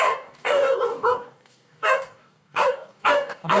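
Penned Samoyed dogs barking: a series of about seven short, sharp barks in quick clusters.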